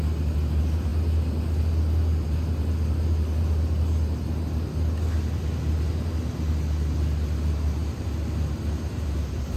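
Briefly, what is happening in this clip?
Whipple-supercharged 5.3 Superdeck LS V8 running loud and steady at low revs on an engine dyno.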